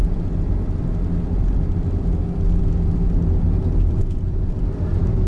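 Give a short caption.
Steady low engine and road rumble heard from inside a moving vehicle, with a horn sounding two notes together in short toots.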